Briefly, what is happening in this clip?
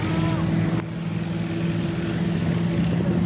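Supercar engines running at low revs as the cars pull slowly away, over crowd chatter, with two abrupt cuts.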